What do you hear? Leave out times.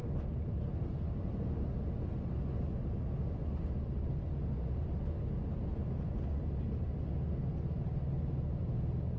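Boeing 737-800 on its takeoff roll heard from the flight deck: a loud, steady rumble of the CFM56 engines at takeoff power together with the wheels on the runway.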